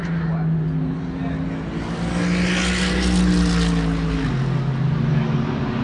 Soundscapes > Urban
2024 GT3/4 races at brands hatch. Loud supercars constantly passing by. Commentators faintly heard.